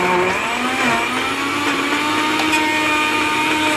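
Countertop blender motor running at full speed, churning hard frozen banana with milk. Its pitch climbs over the first second as it spins up, then holds steady.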